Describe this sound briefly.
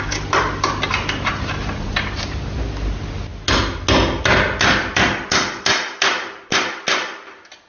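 Claw hammer tapping a small steel pin into a pressed-steel Tonka T6 toy bulldozer: a few light taps.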